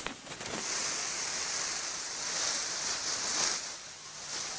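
Peacock shivering its raised, fanned train in courtship display, a dry rustling hiss of rattling feathers that swells and eases a few times.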